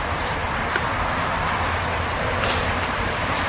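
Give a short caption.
A steady, high-pitched chorus of insects such as crickets.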